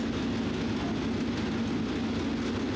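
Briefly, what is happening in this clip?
Racing car engine running at a steady speed.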